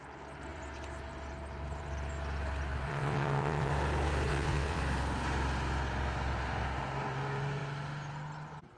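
Classic Porsche 911's air-cooled flat-six engine under load as the car climbs through a hairpin and passes close by. The engine gets louder to a peak around the middle, its pitch shifting once partway through, then fades as the car pulls away. The sound cuts off abruptly near the end.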